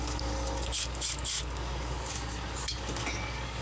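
A metal turbo pipe being worked loose from its hose connections by hand: short scraping, rubbing bursts and light clinks about a second in and again near three seconds, over a steady low hum.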